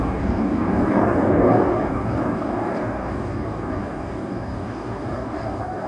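Distant drone of a C-130E Hercules's four turboprop engines as the transport passes overhead, swelling about one and a half seconds in and then easing off.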